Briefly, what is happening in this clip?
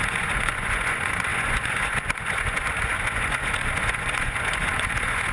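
Intermediate sprint car's engine running hard at racing speed on a dirt oval, a loud, steady roar mixed with wind rush, heard muffled through a helmet-mounted camera.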